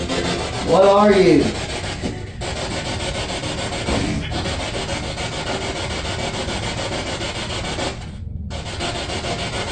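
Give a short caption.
Spirit box in SB7 sweep mode scanning radio stations: a steady, choppy hiss of static.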